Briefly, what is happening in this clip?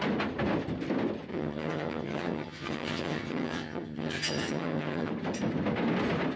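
Heifers being loaded into a livestock trailer: repeated knocks and bangs from hooves and bodies against the trailer floor, panels and gates, with people's voices under it.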